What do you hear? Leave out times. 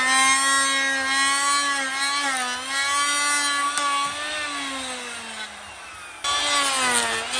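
Handheld electric router cutting wood, its motor whine dipping and rising in pitch as the bit loads and unloads in the cut.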